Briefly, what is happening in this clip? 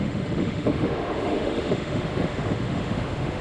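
Vehicle driving on a dirt road in strong wind.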